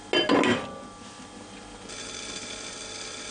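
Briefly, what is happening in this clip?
Tomato slices frying in olive oil in a pan.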